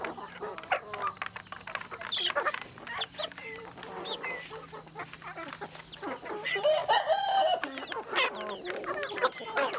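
A flock of young chickens clucking and calling while they feed from a plastic trough, with many short pecking taps. A longer, louder call comes a little past the middle and another just before the end.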